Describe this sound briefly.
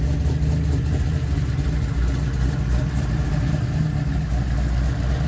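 Chevrolet 400 small-block V8, fed by two Edelbrock 600 CFM carburetors and exhausting through long-tube headers into a straight exhaust, idling steadily.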